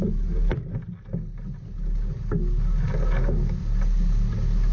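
Sport-fishing boat's engines running with a steady low rumble, with a few sharp knocks in the first couple of seconds.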